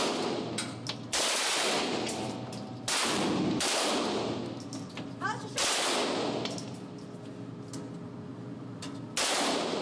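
About six single gunshots fired one at a time, irregularly spaced a second or more apart, with a long pause before the last one. Each shot is followed by a long fading echo off the concrete walls of the indoor range.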